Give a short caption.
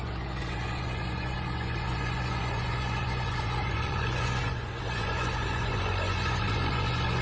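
Swaraj 744 XT tractor's three-cylinder diesel engine running steadily under heavy load while pulling a heavily loaded trolley.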